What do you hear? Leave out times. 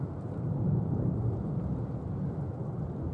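Boeing 777-200ER's twin jet engines at departure power during the takeoff roll, heard across the water as a loud, steady low rumble.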